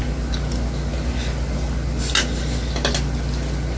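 A spoon clinking against a plate a few times while eating, once about two seconds in and twice more about a second later, over a steady low hum.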